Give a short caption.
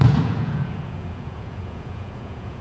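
Volleyball thuds echoing in a gymnasium.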